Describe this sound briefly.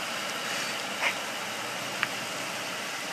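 2008 Ford Crown Victoria Police Interceptor's 4.6-litre V8 idling steadily as the car rolls slowly backward.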